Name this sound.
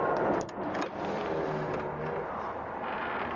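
traffic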